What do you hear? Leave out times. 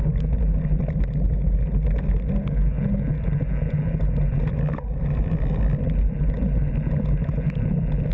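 Mountain bike rolling fast down a dirt trail, heard from a camera mounted on the front fork.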